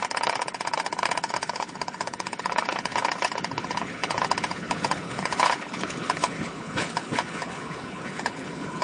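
Inside the cabin of a Fokker 70 taxiing: its turbofan engines whine steadily at low power, with the pitch stepping slightly higher about two-thirds of the way through. Over it runs a dense, rapid rattling and clicking of the cabin as the aircraft rolls along the taxiway.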